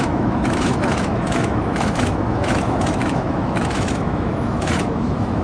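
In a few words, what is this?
camera shutter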